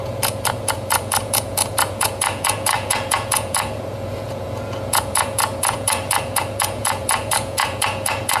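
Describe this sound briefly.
Wired computer mouse's left button drag clicked, a fingertip dragged across it to make rapid clicks.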